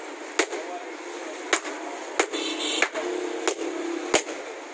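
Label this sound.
ice chopping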